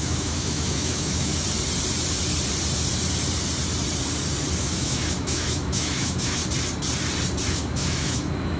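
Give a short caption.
Air-driven gravity-feed spray gun spraying 2K clear coat.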